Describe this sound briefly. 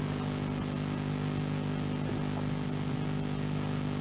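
A steady low hum of background noise, made of several held tones that do not change.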